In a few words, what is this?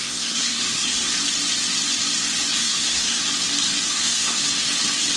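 frying food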